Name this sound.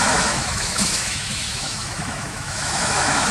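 sea waves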